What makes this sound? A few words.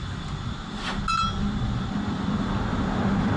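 metal clink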